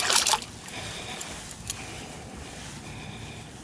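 A small striped bass splashing and thrashing in shallow water as it is lifted out by hand, loud for about half a second. After that, only a low steady hiss of water and wind.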